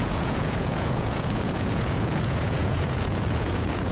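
Straight-piped Polaris RZR Turbo side-by-side running steadily as it drives over sand, a loud, even rumble mixed with wind on the microphone.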